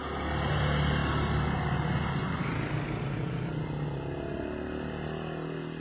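A motorcycle engine running close by, over a steady rushing noise; from about three and a half seconds in its pitch climbs as it is revved.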